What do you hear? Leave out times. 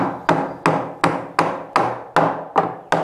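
Rubber mallet striking a wooden wedge against the edge of an old solid-wood door, driving the wedge tight to clamp the freshly glued joints.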